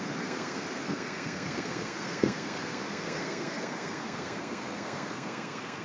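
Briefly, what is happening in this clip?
Ocean surf breaking against and washing over the rocks of a stone jetty, a continuous rushing wash, with wind buffeting the microphone and a few brief pops.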